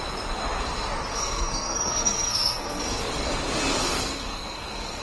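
KiHa 40 diesel railcar running on the rails with a steady rolling noise, its wheels squealing in thin high tones that are strongest one to three seconds in.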